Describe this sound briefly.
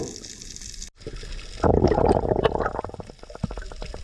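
Seawater sloshing and splashing around the camera at the surface and underwater, in uneven bursts.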